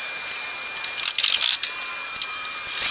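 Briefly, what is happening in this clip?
1 1/4-inch PVC pipe and tee fittings knocking and clicking as they are handled and pushed together while the rack's joints are glued.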